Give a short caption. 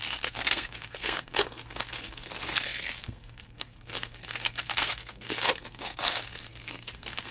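Plastic wrapping of a box of trading cards torn and crinkled as the box is unsealed and its packs are ripped open.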